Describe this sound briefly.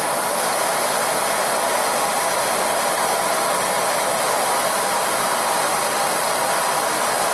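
Bernzomatic BZ8250HT air-fuel hand torch burning steadily into a small refractory furnace, a continuous even rushing noise as the furnace heats up.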